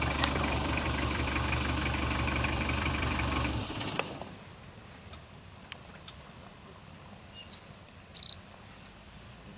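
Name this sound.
ambience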